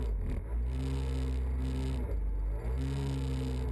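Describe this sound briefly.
Kawasaki jet ski engine running hard at speed, its pitch dropping and climbing back several times as the throttle is eased and opened again.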